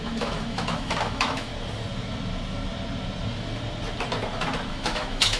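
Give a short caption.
Footsteps going down a stairwell and along a corridor, a dozen or so irregular knocks and steps over a steady low hum.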